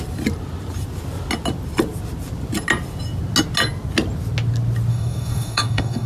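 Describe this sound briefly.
Pry tool working the metal hub cap off a Land Rover Series 2A front wheel hub: scattered sharp metallic clicks and clinks as the tool bites and slips against the cap.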